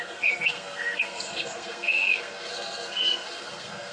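Birds chirping in short whistled calls, several in quick succession in the first two seconds, over the steady drone of a paramotor's engine and propeller overhead.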